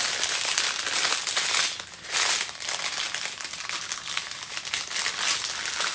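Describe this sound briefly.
Thin plastic drill packets crinkling and crackling steadily as they are handled and folded up by hand.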